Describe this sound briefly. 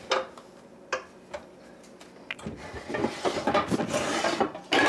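Pots and pans clattering and knocking together as a pan is pulled out of a lower kitchen cabinet.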